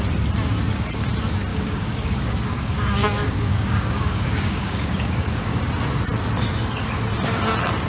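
Flying insect buzzing steadily close by.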